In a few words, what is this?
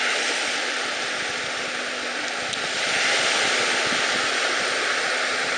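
wind and waves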